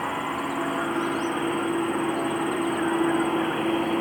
The Funny Farm, Meaford, ON, Canada - Octet - outdoor sound installation
Eight SM58 microphones in a tree, wired as tiny loudspeakers. Sound materials are birdsongs recorded in Ontario in 1951-52 by William WH Gunn. Zoom H2n with post EQ + volume tweaks.
26 August 2016